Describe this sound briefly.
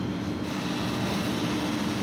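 A heavy engine running steadily.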